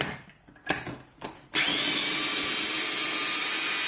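Electric mini chopper: a few knocks as the motor top is set on the bowl, then about a second and a half in the motor runs steadily for about two and a half seconds and stops, cutting chunks of cold butter into ground almonds for pastry crumb.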